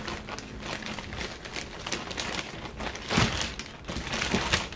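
Pink plastic bag crinkling and rustling as it is handled and lifted, a busy run of small crackles, loudest in two spells in the second half.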